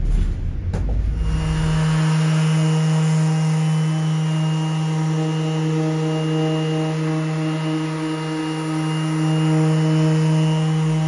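A Makita 18V cordless random orbital sander starts about one and a half seconds in. It then runs with a steady hum and the hiss of its pad sanding a wooden tabletop. Before it starts there is a low rumble and a couple of knocks.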